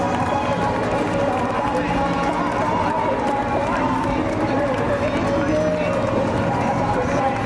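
A dense, steady babble of many voices talking over one another.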